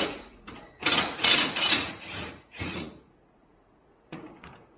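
Several short bursts of metal scraping and clattering as bolts are worked loose from the front mounting plate of a side-by-side, followed by a few faint clicks.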